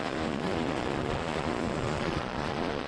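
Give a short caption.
Whitewater rapids of a river in high-water spate, rushing and churning around a kayak, heard close up from the boat as a steady loud roar.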